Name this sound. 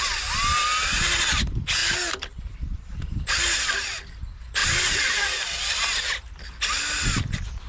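cordless power tool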